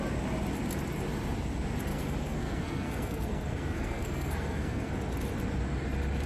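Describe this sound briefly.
Steady low rumble of a police helicopter circling overhead, heard outdoors with no distinct events standing out.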